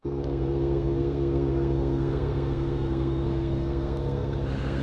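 Sport motorcycle engine idling steadily at an even pitch, cutting in abruptly just after the start.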